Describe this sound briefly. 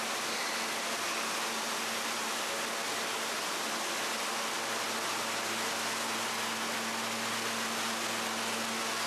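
Steady rushing rumble of a subway tunnel and station as an R160 train approaches around the curve, with a constant low hum that swells in and out.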